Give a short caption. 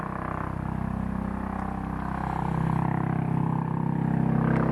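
Eurocopter EC155 rescue helicopter on its landing approach: the rotor and turbine noise grows steadily louder as it comes nearer.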